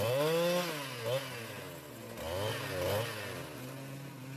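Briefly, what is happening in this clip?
Husqvarna 395XP two-stroke chainsaw running steadily at low speed. It is revved up and back down several times.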